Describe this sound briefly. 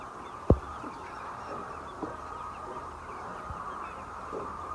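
A large flock of white chickens clucking and calling together in a steady, dense chorus.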